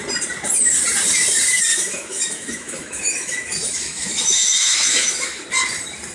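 Covered freight wagons rolling past on the rails: a continuous clattering rumble with short high-pitched squeals from the wheels, the loudest burst of squealing about four and a half seconds in.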